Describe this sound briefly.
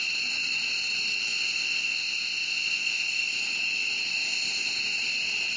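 F-15J Eagle's twin F100 turbofan engines running on the ground at a steady setting: a loud, high-pitched jet whine that holds one pitch over a rush of exhaust noise.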